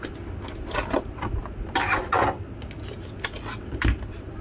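Clear plastic packaging crinkling and clicking in short, scattered bursts as a small speaker in its tray is slid out of it, with a light knock about four seconds in as it is set down.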